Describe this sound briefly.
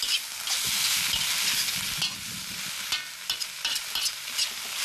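Food sizzling in a hot pan, a steady frying hiss.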